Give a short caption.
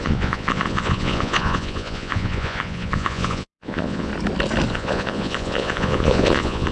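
Mountain bike rolling fast down a rocky, leaf-strewn trail: tyres crunching over leaves and stones while the chain and frame rattle in a rapid, uneven run of clicks and knocks.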